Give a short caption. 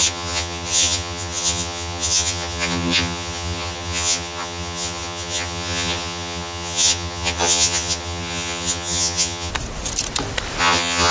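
Scattered small clicks and taps of hands cutting and handling food over a cooking pot.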